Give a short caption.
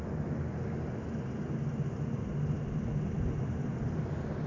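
Steady low outdoor background rumble, with two short hisses of breath.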